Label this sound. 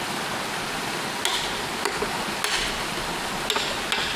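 tool strikes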